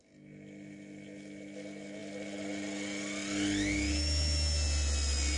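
Washing-machine motor running on 220 V mains through a speed controller, spinning up as the knob is turned. A whine rises steadily in pitch and volume, then holds at speed over a strong low hum for the last couple of seconds.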